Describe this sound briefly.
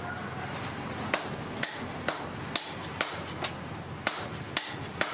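Hand hammer striking a red-hot steel axe blank held in tongs on an anvil.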